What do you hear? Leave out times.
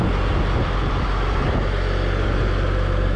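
Kenworth crane truck's diesel engine running steadily, powering the hydraulic crane as it lifts a cable reel, with wind rushing over the microphone.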